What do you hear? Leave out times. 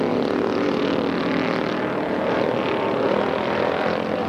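Engines of historic racing cars running hard past the trackside, a loud, steady mix of engine notes from more than one car.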